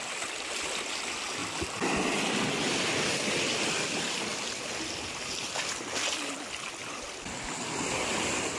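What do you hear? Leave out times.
Small sea waves washing in and out through a rocky channel, water rushing and swirling over the stones.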